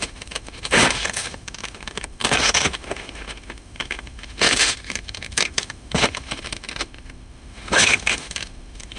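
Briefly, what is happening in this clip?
Footsteps walking over loose rocks: each step is a crunching clatter of stones shifting underfoot.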